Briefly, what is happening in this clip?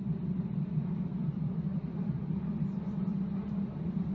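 Steady low rumble of a train running, heard inside the carriage.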